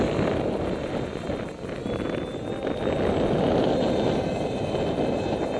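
Strong wind buffeting the microphone: a rough, gusting rumble that swells and dips. A faint high whine from the small electric-prop RC jet's motor sits beneath it.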